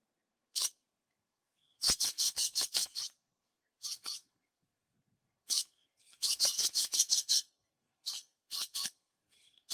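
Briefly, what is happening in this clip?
Dusky lories calling.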